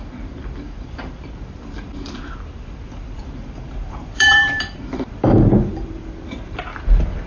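Dishes being handled: a sharp ringing clink about halfway through, then a louder knock as a ceramic bowl is set down on the table, followed by a few soft clicks.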